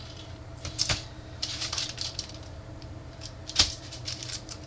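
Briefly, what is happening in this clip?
Small metal rib hangers clinking and rattling as they are picked up and hooked through racks of ribs in aluminium foil pans, in scattered irregular clicks with a few longer rustles. A steady low hum runs underneath.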